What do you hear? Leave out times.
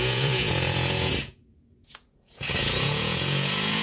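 Toyan FS-S100A single-cylinder four-stroke nitro model engine on an RC car.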